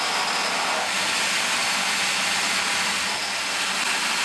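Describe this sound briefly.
Milling machine running with an end mill cutting into a brass block: a steady motor and cutting noise, with a high whine that comes and goes as the cut proceeds.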